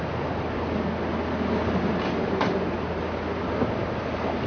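Steady rushing wind and water noise aboard a sailing catamaran underway, with a sharp click about two and a half seconds in.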